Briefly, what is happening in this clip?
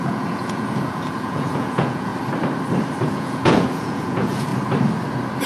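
Aerial fireworks shells bursting, heard from indoors behind glass as several short thuds.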